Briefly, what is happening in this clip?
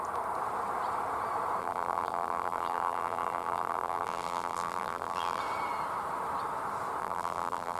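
Countryside ambience: a steady even hiss.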